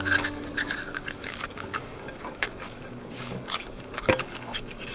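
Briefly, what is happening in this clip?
A metal utensil scraping and prying fresh abalone out of its shell: irregular small clicks and wet scrapes.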